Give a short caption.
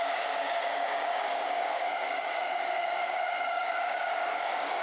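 Keihin-Tohoku Line electric commuter train moving slowly past on the adjacent track, giving a steady high-pitched whine made of several tones over a light rumble.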